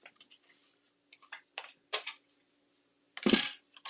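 Cardstock and a paper trimmer being handled on a tabletop: light taps and rustles of paper, then a brief louder thump about three and a half seconds in.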